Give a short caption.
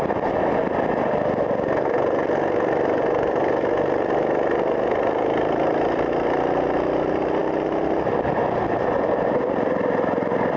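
Racing kart engine heard from on board, running hard throughout.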